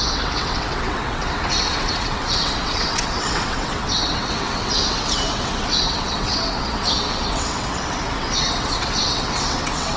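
A bird calling over and over outdoors: short buzzy calls about once a second over a steady background hiss.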